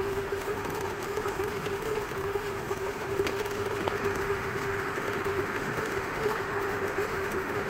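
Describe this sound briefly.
Small stone water feature spilling into a garden pond, a steady trickling splash, with a steady hum running underneath.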